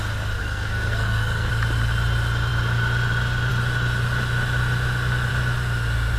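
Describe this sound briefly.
A side-by-side ATV's engine running steadily at low trail speed, a constant drone with a steady higher whine over it.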